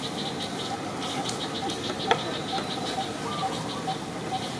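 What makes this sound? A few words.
insects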